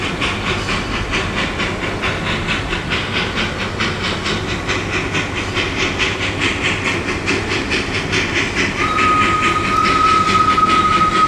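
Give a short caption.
Narrow-gauge sugar-mill steam locomotive working slowly, with rapid even chuffing and steam hissing from its open cylinder cocks.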